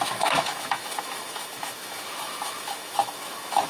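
A few light clicks and scrapes from a hair straightener's plastic housing and parts being handled and pried with a screwdriver, loudest in a short cluster about half a second in, then scattered small ticks.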